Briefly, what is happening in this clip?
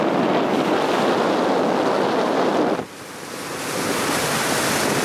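Wind buffeting the microphone and water rushing and splashing past the hull of a moving boat on choppy water.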